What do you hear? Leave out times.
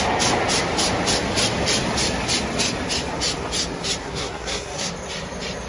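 Coaches rumbling past close by.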